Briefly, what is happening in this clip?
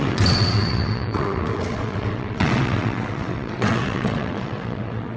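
A basketball bouncing and being caught on a hard sports-hall floor, about eight irregular thuds that echo through the hall.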